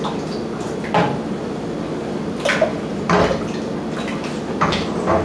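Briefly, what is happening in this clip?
A wooden spoon stirring milky atole in a steel pot, with a handful of sharp knocks of the spoon against the pot, over a steady low hum.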